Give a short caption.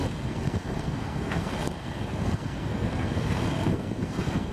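Inline speed skates rolling on asphalt, a continuous rough rolling noise heaviest in the low end, with a few faint clicks here and there.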